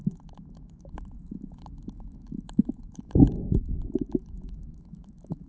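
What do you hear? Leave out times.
Muffled underwater sound picked up by a submerged camera: a low rumbling wash of moving water.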